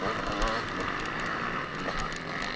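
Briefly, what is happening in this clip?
Onboard recording of a two-stroke motocross bike (a Kawasaki KX125) racing on a dirt track, its engine revving up and down in repeated rising and falling sweeps through the corners, with wind noise on the microphone.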